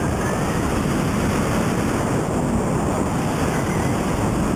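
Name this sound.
wind noise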